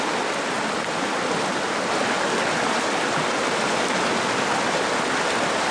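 Steady rushing of a creek's running water, an even wash of noise with no breaks.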